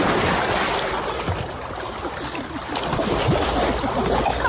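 Pool water splashing as someone goes under, then sloshing and lapping more faintly against the pool wall.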